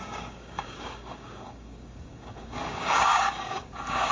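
Metal radio chassis of a 1948 Crosley 58TW sliding and scraping on a wooden workbench as it is turned around by hand: a click about half a second in, then three louder rubbing scrapes in the second half.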